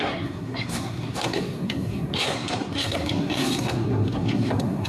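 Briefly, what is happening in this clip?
Long-shafted hand driver with a reverse Torx E7 socket clicking and rattling irregularly as it backs out the reverse-threaded window-clamp bolt inside a car door, over a steady low hum.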